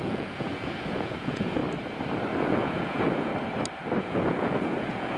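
Airbus A321neo's Pratt & Whitney PW1100G geared turbofan engines at takeoff power as the airliner climbs away, a loud steady rumble with a faint high whine over it.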